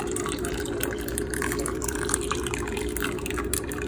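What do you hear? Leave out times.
Distilled white vinegar poured in a stream from a glass measuring cup into a pot of hot milk.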